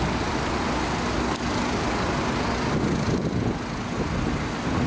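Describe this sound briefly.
A steady low rumble like a running engine, mixed with rushing wind noise.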